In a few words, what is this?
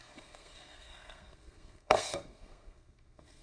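taping knife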